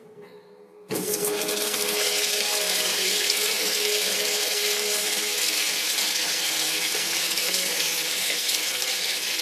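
A Crane wall urinal flushing through its chrome flush valve. A sudden rush of water starts about half a second in, runs steadily for about nine seconds, then tapers off near the end.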